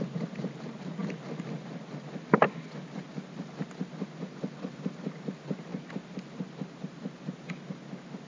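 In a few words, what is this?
packet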